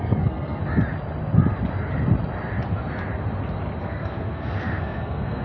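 Crows cawing repeatedly, a short call every half second to a second, over steady background noise, with a few dull thumps in the first couple of seconds.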